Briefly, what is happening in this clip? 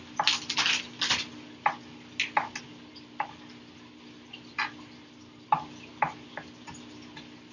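Kitchen knife chopping garlic and basil on a cutting board in sparse, irregular taps, over a steady low hum.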